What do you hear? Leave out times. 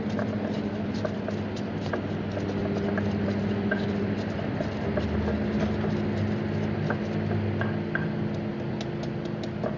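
Stone pestle (ulekan) grinding chilies, fried garlic and stock powder on a flat stone mortar (cobek): steady gritty scraping and crushing.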